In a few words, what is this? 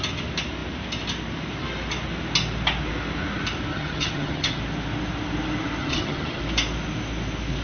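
hand tools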